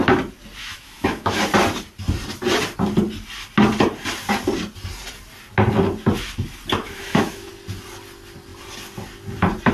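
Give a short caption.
Long thin wooden rolling pin (oklava) rolling dough out on a round wooden board: irregular wooden knocks and clacks with rubbing as the pin rolls and turns over the board.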